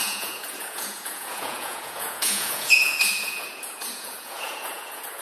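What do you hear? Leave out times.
Celluloid-type table tennis balls struck hard and fast by a paddle and bouncing on the table.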